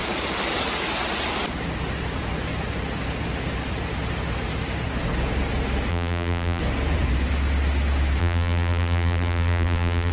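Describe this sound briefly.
Water rushing into a canal lock chamber around a narrowboat as the lock fills: a loud, steady rush.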